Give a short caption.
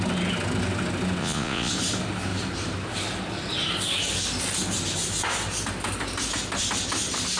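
Wet bird seed and water poured from a plastic tub through a wooden-framed mesh sieve, splashing and draining, to rinse the dirt out of the seed.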